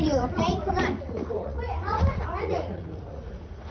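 Children's voices, talking and calling out excitedly, dying down in the last second or so.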